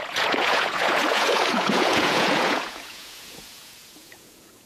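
Water splashing as a snorkeler kicks and ducks under the surface for a dive. The splashing builds for about two seconds, then dies away over the next two.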